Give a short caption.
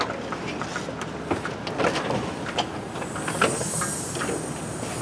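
Footsteps on a wooden porch deck and a door being opened and shut, heard as scattered knocks.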